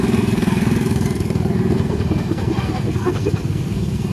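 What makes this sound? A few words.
motorcycle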